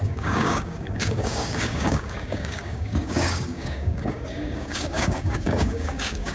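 Irregular footsteps and scuffs on sandstone rock, with a sharp knock a little after five seconds in.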